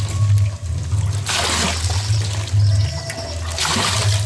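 Milk poured from several cut plastic sachets into a large metal pot, trickling and splashing, with two louder gushes about one and a half seconds in and near the end. A steady low hum runs underneath.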